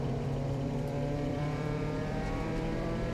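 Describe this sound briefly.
Porsche 944 Cup race car's four-cylinder engine heard from inside the cockpit at racing speed. The revs climb and drop repeatedly through gear changes and braking.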